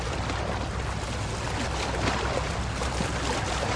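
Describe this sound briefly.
Ocean surf.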